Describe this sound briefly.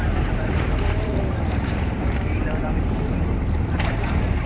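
Steady low rumble of wind buffeting the microphone and water moving around a bamboo-outrigger boat at sea, with faint voices in the distance.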